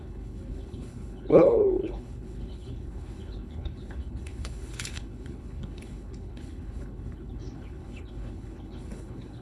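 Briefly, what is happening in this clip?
Chicks and ducklings peeping faintly and scattered over a steady low hum.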